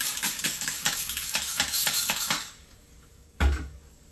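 Trigger spray bottle of sanitiser squirted rapidly again and again, a quick run of hissing sprays, over the Tilt hydrometer to sterilise it; the spraying stops about two and a half seconds in, and a second later comes a single knock as the bottle is set down on the counter.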